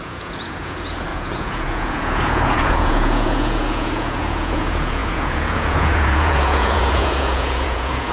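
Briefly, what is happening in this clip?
Two motor vehicles driving past one after the other, the sound of each swelling and fading.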